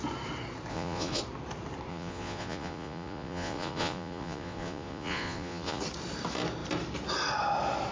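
Hands working plastic wiring-harness connectors in a Jeep Wrangler TJ's engine bay: scattered sharp clicks and knocks, then a short scraping rustle near the end.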